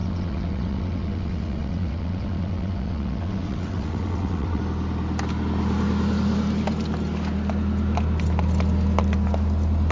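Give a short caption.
A 1994 Honda Accord's F22B four-cylinder engine idling steadily through its exhaust.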